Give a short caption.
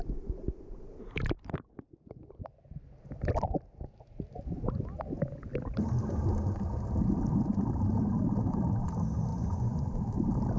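Seawater splashing and slopping against a waterproof camera at the surface.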